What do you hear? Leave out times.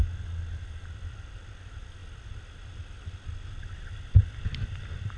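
Ski boat's engine running slowly and steadily as the boat idles back toward the skier, with water sloshing close to the microphone.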